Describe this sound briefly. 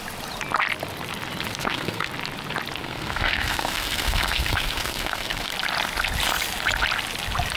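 Butter melting and sizzling in a steel frying pan over campfire coals.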